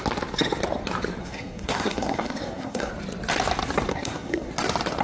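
Paleta frontón rally: a series of sharp knocks, about five or six at irregular spacing, as the wooden paddles hit the ball and the ball hits the frontón wall.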